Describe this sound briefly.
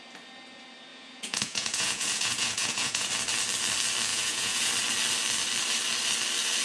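Electric arc welding.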